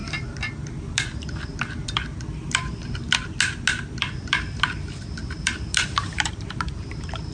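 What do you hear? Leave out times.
Irregular sharp clicks and clinks of kitchen utensils and dishes being handled during cooking, over a steady low background rumble.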